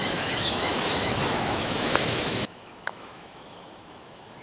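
Outdoor background of breeze and rustling with faint bird chirps, which cuts off abruptly about halfway to near silence. A single light click follows shortly after.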